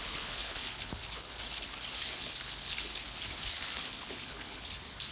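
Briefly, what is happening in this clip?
A water hose jet spraying over elephants, making a steady hissing spray with water spattering onto their hides and the wet ground.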